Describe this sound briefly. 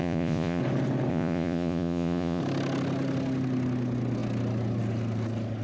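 The twin Allison V-12 engines of a Lockheed P-38L Lightning running at taxi power, a deep steady drone.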